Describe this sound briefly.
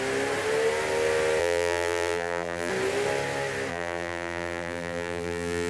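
Air-cooled 87 cc model V12 engine running on methanol with 15% nitromethane, its speed rising and falling over and over.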